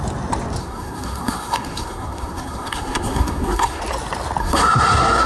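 Light clicks and taps of a hard plastic motorcycle hand guard being handled and pressed against the mirror stem while it is fitted. About four and a half seconds in there is a louder rubbing sound lasting about a second.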